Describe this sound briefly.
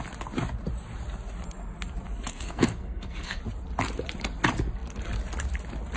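Hands pressing and kneading thick white slime: a dense run of small clicks and crackling pops from air pockets in the slime, over a low steady hum.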